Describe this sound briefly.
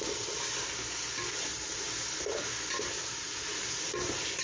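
Chicken pieces with onion, garlic and spices sizzling in an aluminium pressure-cooker pot, turned over with a wooden spatula that knocks and scrapes against the pot several times at irregular moments.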